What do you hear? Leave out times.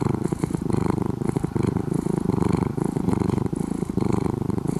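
Orange-and-white cat purring right against the microphone: a steady low rumble that pulses evenly with each breath in and out.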